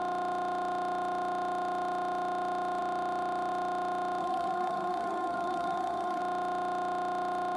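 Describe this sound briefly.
A steady, unchanging pitched tone with overtones.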